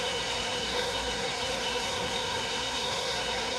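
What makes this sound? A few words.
lathe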